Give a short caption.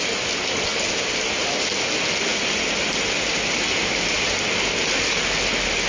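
Heavy rain falling steadily, pattering on a canvas awning overhead and on the wet street.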